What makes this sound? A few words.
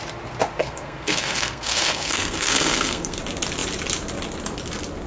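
plastic bag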